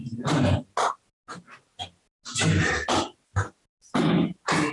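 A man breathing hard and grunting with effort while moving between high plank and forearm plank: a string of short, irregular exhalations and grunts.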